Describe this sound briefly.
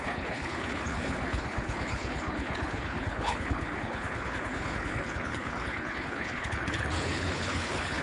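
Road traffic on a busy multi-lane avenue: a steady wash of passing cars, buses and motorbikes, heard from above.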